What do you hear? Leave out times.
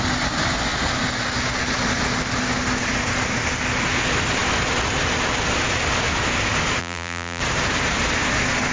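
Tractor-driven chickpea threshing machine running steadily: a loud, even mechanical din with a constant low hum, and the hiss-like rattle of chickpeas being shaken over its perforated steel sieve.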